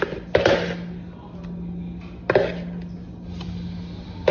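A spoon knocking against the pan as spoonfuls of spinach, cream cheese and pepper filling go into the cream sauce: four short clinks, at the start, about half a second in, midway and near the end, over a low steady hum.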